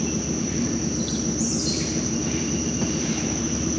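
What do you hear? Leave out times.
Rainforest ambience: insects keep up a steady, high-pitched drone, over a low steady hum.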